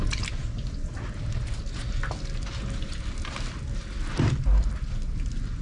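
Wet hands working soft clay on a turning potter's wheel: a soft, wet, crackly squelching over a low rumble. One sharp knock a little past halfway is the loudest sound.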